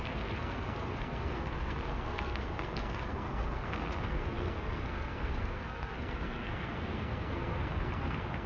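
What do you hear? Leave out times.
Steady rain on a sheet-metal roof: a dense, even hiss with scattered sharper ticks of single drops striking the metal.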